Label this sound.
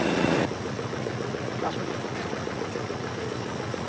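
car engine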